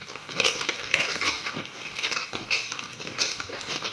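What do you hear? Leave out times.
Pit bulls chewing and biting raw duck quarters, with a run of irregular wet smacks and clicks.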